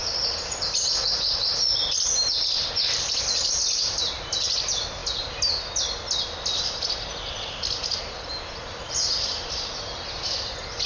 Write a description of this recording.
Swallow's nest, the adult birds feed the nestlings and other swallows fly curiously around the nest